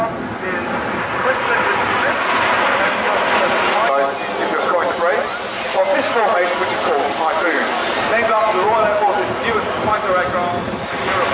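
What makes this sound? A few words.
jet aircraft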